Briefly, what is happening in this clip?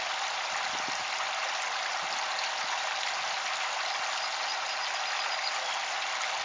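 Small solar fountain pump's spray falling back onto pond water: a steady splashing patter, with a faint steady tone underneath.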